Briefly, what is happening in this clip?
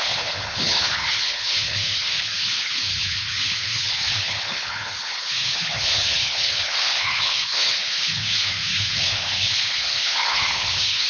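A green chalkboard being wiped clean with a duster.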